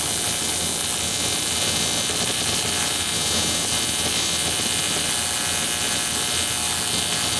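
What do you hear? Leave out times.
Gas-shielded (TIG) welding arc buzzing steadily on a shovelhead engine case, adding weld to build up a melted boss.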